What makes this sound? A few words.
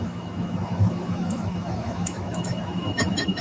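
keyboard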